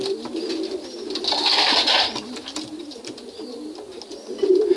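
Racing pigeons cooing faintly in low, wavering coos, with a brief rustle about two seconds in.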